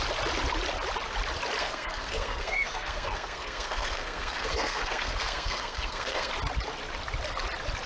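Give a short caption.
Steady outdoor wind hiss.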